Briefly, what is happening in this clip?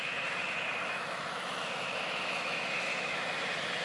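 John Deere 9620R articulated tractor's Cummins QSX15 six-cylinder diesel running steadily under load while pulling an anhydrous ammonia applicator.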